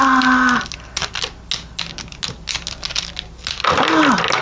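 Imaginext plastic action figures clacking and tapping against each other in a mock fight, a quick run of small hard clicks and knocks. A short held vocal cry opens it and another brief one comes about four seconds in.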